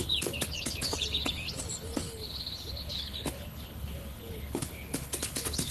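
Garden ambience of small birds chirping over and over, with scattered light taps and clicks throughout.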